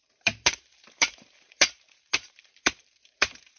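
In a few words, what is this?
digging tool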